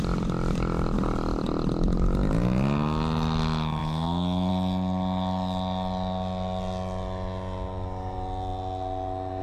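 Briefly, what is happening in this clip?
Twin-cylinder 100cc two-stroke gasoline engine of a large RC Super Decathlon turning a big propeller in flight.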